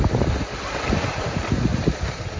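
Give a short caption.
Wind buffeting a phone's microphone as the filmer skis down the slope.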